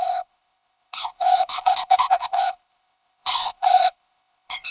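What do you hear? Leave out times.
Squeaky dog toy squeezed again and again.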